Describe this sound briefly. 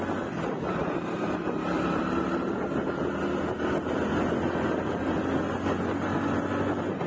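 Engine of a vehicle moving along a road.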